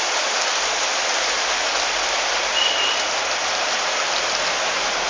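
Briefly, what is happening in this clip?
Rain pouring steadily onto a wet street, an even hiss with no let-up.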